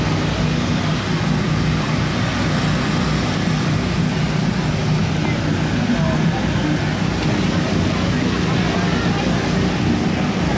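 A steady, unbroken low engine hum with the chatter of a crowd.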